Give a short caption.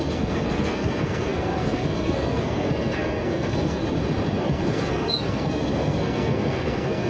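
Empty railroad tank cars rolling past at steady speed: a continuous rumble of steel wheels on rail, with occasional clacks and a few short, faint wheel squeals.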